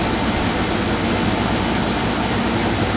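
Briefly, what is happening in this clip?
Steady low mechanical hum under a constant hiss, like a motor or engine running without change.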